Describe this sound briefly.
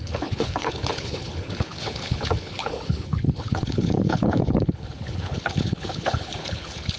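Wet netting of a bubu naga shrimp trap being hauled hand over hand out of the water into a boat: water splashing and dripping off the net, with many small irregular knocks and rustles from the netting and its frame.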